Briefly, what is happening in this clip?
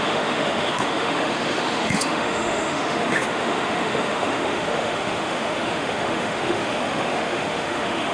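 A shallow river rushing and splashing over rocks, a steady wash of water.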